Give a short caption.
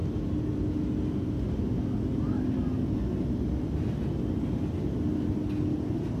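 Steady low rumble of a Eurotunnel shuttle train running through the Channel Tunnel, heard inside the carriage, with a steady hum running under it.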